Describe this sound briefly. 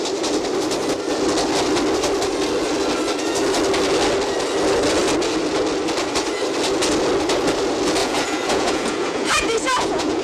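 Passenger train running at speed: a steady rumble with the clatter of the carriages' wheels on the rails.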